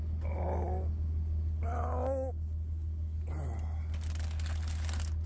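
Steady low drone of the semi truck's running engine heard inside the cab. Two brief voice sounds come in the middle. A plastic bag of dog treats crinkles as it is handled near the end.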